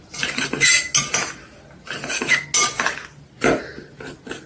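Metal spoon stirring dry cornstarch and gelatin powder in a glass bowl, with irregular clinks and scrapes of the spoon against the glass.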